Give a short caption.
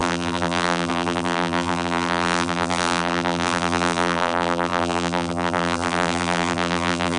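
Freight train cars rolling past at close range: a steady rumble and rattle of steel wheels on the rails, with scattered clicks and clanks from the wheels and cars.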